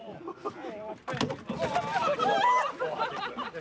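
Several people talking and calling out at once, overlapping voices with no other clear sound.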